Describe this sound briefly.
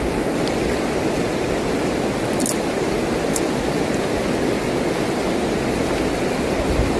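Shallow river rushing steadily over stones. A few sharp wooden knocks of driftwood sticks being stood into a fire pile are heard.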